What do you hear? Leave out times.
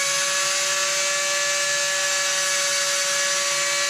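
Handheld electric rotary tool running with a steady high whine as a small bit drills into the pipe's head to seat shell inlays.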